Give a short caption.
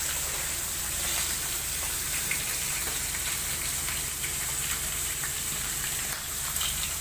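Small masala-coated fish sizzling steadily in hot oil in a wide, shallow pan, with scattered short clicks and scrapes from a metal spatula turning them.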